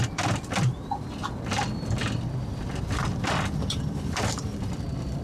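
Cabin sound of a double-decker highway bus rolling slowly: a steady low engine hum with about ten irregular sharp clicks and knocks from the cabin.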